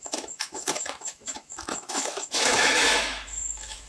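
Cardboard packaging of a toy box being opened and handled: a run of small clicks and scrapes, then a louder rustling scrape of cardboard sliding about two seconds in.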